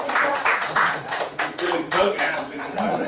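A small group clapping by hand in quick, uneven claps, with voices in the room; the clapping thins out about two and a half seconds in.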